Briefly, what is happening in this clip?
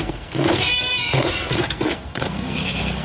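Sharp clinks and scrapes of a metal slotted ladle scooping glowing charcoal.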